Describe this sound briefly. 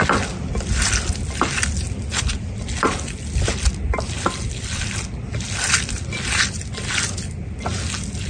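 A hand kneading minced lamb mixed with chopped vegetables in a glass dish: soft, wet squishing.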